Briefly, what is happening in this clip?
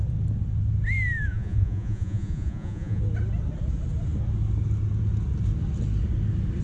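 Steady low rumble of a car engine idling.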